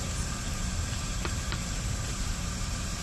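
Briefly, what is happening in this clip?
Pool pump running with a steady low hum, starting up to prime.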